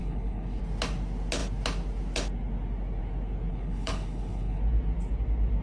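Six sharp, separate clicks spaced unevenly over a steady low hum.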